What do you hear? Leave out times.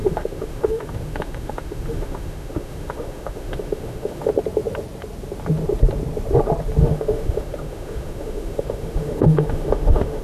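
Muffled underwater sound heard through an SJ4000 action camera's waterproof housing.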